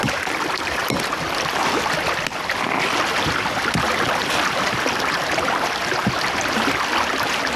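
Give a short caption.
A shallow open creek running between shelf ice, a steady rush of water.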